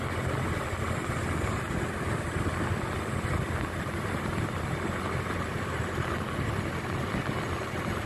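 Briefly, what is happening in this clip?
Steady wind and road noise of a moving motorcycle, with the wind rushing over the microphone and the engine and tyres running underneath.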